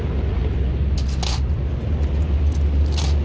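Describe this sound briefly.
A steady low rumble with a few sharp clicks of steel valve springs being handled and set onto a diesel cylinder head.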